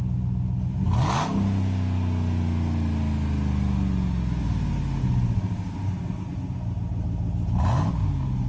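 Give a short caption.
Ram 1500's 5.7L Hemi V8 through an MRT stainless dual cat-back exhaust.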